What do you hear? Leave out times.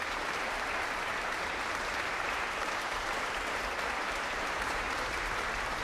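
Audience applauding steadily and continuously.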